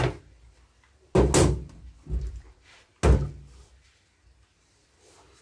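About five sharp knocks and thunks from a chainsaw's housing being handled as parts are fitted back on, the loudest about one and a half and three and a half seconds in, followed by faint rustling.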